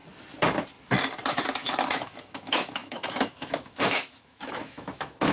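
Keter Connect plastic tool boxes being set down and clipped onto a trolley stack: a run of hard plastic clacks and knocks, with loud snaps about three and a half seconds in and near the end as the box is pressed down and latched.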